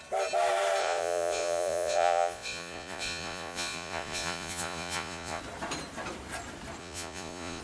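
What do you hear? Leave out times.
Steam locomotive #1293, a 4-6-2, working slowly with a passenger train.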